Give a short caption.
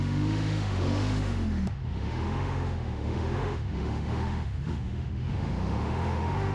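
ATV engine running and revving off-road, its pitch rising and falling continuously as the throttle comes on and off.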